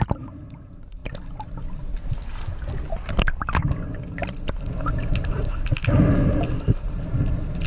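Underwater sound picked up by a camera in its housing during a freediving descent: water gurgling and rushing past the housing, with a low rumble that swells about two-thirds of the way through, over scattered sharp clicks and crackles.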